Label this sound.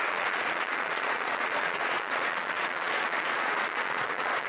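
applause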